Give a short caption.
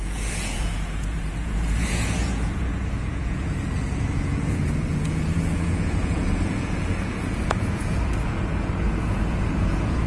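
Car engine and road noise, a steady low hum.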